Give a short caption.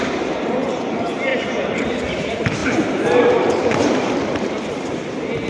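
Voices shouting in a large echoing hall through a combat-sport bout, with sharp thuds of blows landing and feet on the mat scattered among them.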